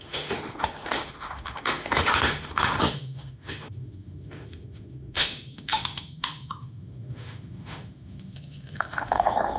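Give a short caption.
Foam takeaway containers and food handled on the table with scattered clicks, knocks and rustles.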